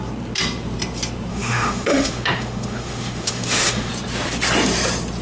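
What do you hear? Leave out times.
Metal hand tools clinking and knocking against the steel front suspension parts of a car in scattered, irregular strikes, some ringing briefly, as the lower control arm is worked loose.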